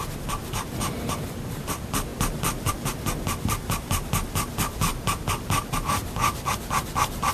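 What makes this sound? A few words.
pencil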